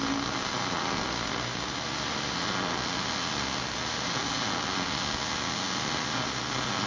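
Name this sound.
welding arc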